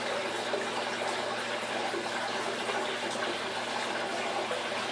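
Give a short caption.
Steady running, splashing water in an aquarium, with a faint steady hum underneath.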